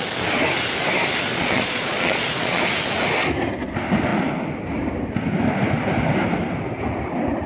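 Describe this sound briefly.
Pinaka multi-barrel rocket launcher firing.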